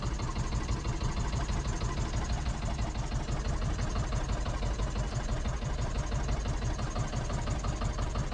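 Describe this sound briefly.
Small engine of a motorized outrigger boat running steadily under way, a fast, even pulse with no let-up.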